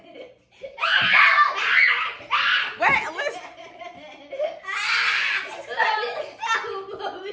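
Young girls laughing and giggling in bursts, loudest about a second in and again around five seconds in.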